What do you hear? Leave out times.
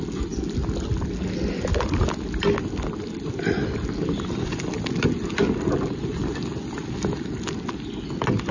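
Water splashing and pouring.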